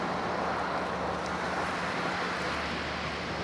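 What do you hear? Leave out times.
Sea waves washing against a concrete pier.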